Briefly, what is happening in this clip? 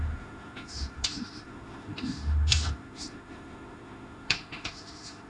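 Chalk writing on a blackboard: short scratchy strokes and sharp taps as numbers are written.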